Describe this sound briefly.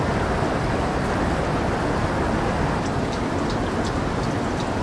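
Meltwater on a melting glacier: water trickling and running over and through the ice.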